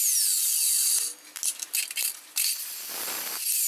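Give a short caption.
Metal-cutting chop saw running and cutting through steel tube, several cuts in a row, each a loud, hissy grinding that drops away as the cut ends. Short knocks and clicks come between cuts as the tube is moved and clamped.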